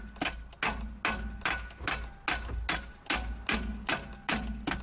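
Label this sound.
hammer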